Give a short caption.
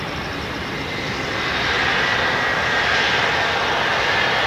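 Boeing 777-200ER's twin turbofan engines running at low taxi power as the airliner rolls slowly after landing.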